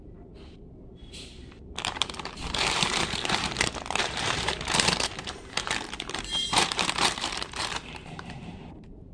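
Plastic candy packet crinkling as it is handled and opened, loud for about six seconds starting about one and a half seconds in, with a few lighter crinkles before and after.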